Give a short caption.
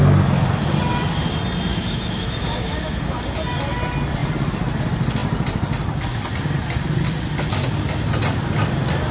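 Steady road-traffic rumble.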